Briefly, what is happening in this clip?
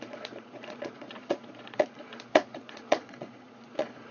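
Hand screwdriver driving a small screw through a metal latch plate into a wooden case: irregular small clicks and creaks as the screw is turned.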